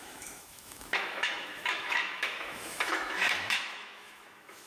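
Steel parts of a drywall panel lift knocking and clanking together as the top cradle is fitted onto the mast. About nine sharp metal knocks come in quick succession, starting about a second in.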